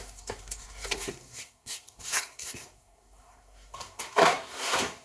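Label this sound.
paper handling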